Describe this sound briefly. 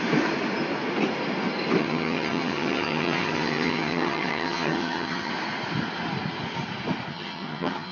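Heritage passenger carriages rolling slowly past, their wheels clacking over the rail joints with a steady rumble.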